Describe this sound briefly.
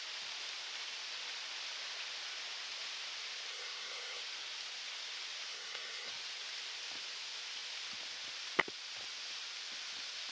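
Steady rushing hiss of water pouring down a waterfall.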